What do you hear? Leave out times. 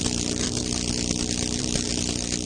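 Electric chair switched on.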